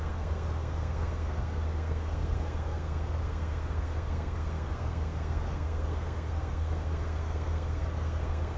Sound effects > Objects / House appliances
Air Conditioner 03
I placed a single Rode M5 microphone, connected to a Zoom H4n multitrack recorder, near the output vents of an air conditioner in my home. I then let the AC unit run from start to finish, that being what is heard in this recording. Finally, I used Audacity to normalize the audio and prepare it for sharing.
air, audacity, chill, conditioner, flow, large, movement, rattling, rode-m5, zoom-h4n